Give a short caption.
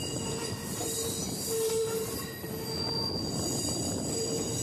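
Railroad car's steel wheels squealing against the rails as the train rolls along, over a steady rumble of the moving cars.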